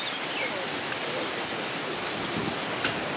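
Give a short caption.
Outdoor ambience by a lily pond.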